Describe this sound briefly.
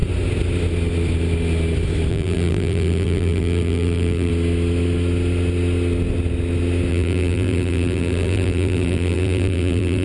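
Sport-touring motorcycle engine running under way, heard from the rider's own bike, over a steady rush of wind and road noise.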